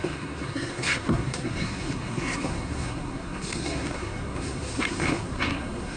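A Volkswagen Eos's 2.0 TSI turbocharged four-cylinder idling steadily, with a few sharp clicks and knocks; the loudest comes about a second in.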